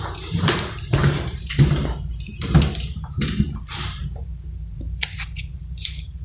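Footsteps scuffing on a hardwood floor, about two a second, fading out after about four seconds. A few sharp clicks follow near the end, the loudest about six seconds in.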